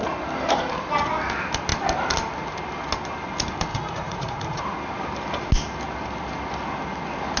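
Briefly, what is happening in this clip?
Light clicks and scraping of metal parts as screws are turned to fasten a side dipole onto its bracket on a Yagi antenna's boom.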